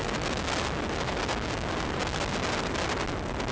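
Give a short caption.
Wind rushing over the microphone of a camera carried on a moving mountain bike.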